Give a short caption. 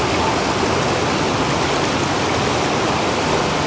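Fast-flowing river in high water, rushing steadily.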